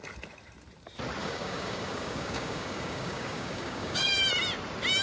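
A young goat kid bleating twice, high cries about a second apart, the second one rising and then falling, over the steady rush of a creek that comes in about half a second in.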